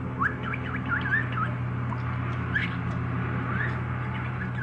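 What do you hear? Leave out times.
Male budgerigar chattering: quick runs of short chirps and warbles with brief pauses, and a few sharp clicks among them. A steady low hum runs underneath.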